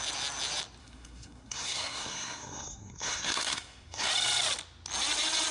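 Power drill with a 1/4-inch bit boring out a stripped bolt hole in an aluminium Yamaha R6 engine casing, to make room for a Heli-Coil thread insert. It runs in several short bursts with brief pauses between them, the loudest about four seconds in.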